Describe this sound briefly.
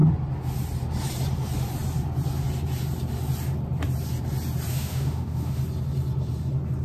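Cloth rubbed by rubber-gloved hands over a kitchen worktop and a glass-ceramic hob, a soft steady wiping.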